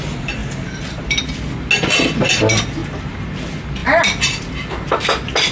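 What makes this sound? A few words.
cutlery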